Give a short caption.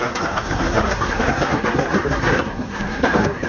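A summer toboggan sled running fast down a steel slide trough, with a continuous rumbling rattle and clatter from the sled in the track.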